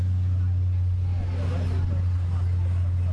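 A loud, steady low mechanical drone, with faint voices in the background around the middle.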